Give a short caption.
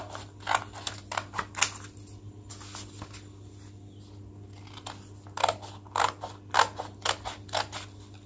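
Scissors cutting along the folds of folded coloured A4 paper: runs of short crisp snips, pausing a couple of times between cuts.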